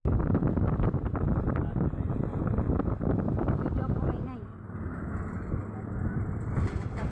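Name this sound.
vehicle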